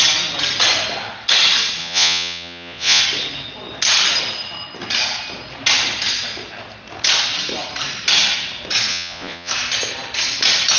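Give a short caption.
Swords striking targets held out by training partners.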